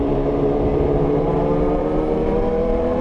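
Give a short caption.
BMW S1000R's inline-four engine accelerating hard through the gears.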